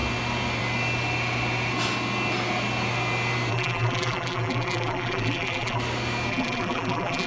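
Steady low hum and even hiss of a Syil X7 CNC milling machine, with a couple of faint clicks about two and four seconds in.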